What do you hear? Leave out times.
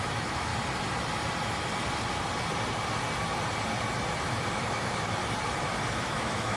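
Steady rushing noise of a Bombardier CRJ regional jet's flight deck in cruise: airflow and engine noise with a low hum underneath.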